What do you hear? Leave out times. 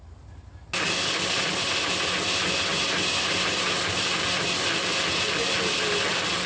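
Electric blender grinding a wet chilli and turmeric spice paste. The motor runs in about seven short pulses, each spinning up and down.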